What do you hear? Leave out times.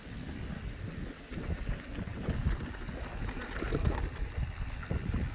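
Wind buffeting the microphone on a mountain bike descending a rooty dirt trail, a rough rumble that swells and fades, with the tyres and bike rattling over the ground in scattered clicks.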